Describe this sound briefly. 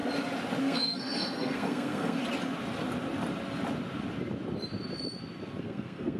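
Rhaetian Railway Ge 4/4 III electric locomotive rolling slowly past on shunting moves, its running gear giving a steady low hum.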